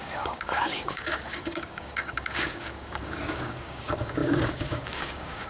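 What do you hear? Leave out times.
Close handling noise: rustling of a jacket and the camera being moved by hand.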